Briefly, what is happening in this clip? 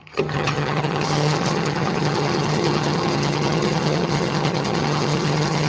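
Brand-new Harbor Freight Predator 305cc single-cylinder engine on a snowblower starting for the first time.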